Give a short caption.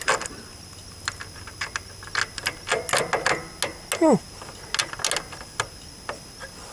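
Small metallic clicks and taps of hands working a brake light switch and its pedal spring on the underside of a Ford 3000 tractor, coming irregularly in short clusters.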